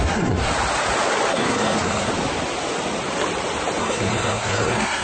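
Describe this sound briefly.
Small surf waves breaking and washing over sand in shallow water, a steady rushing wash. Wind noise on the microphone, with a few low thumps at irregular moments.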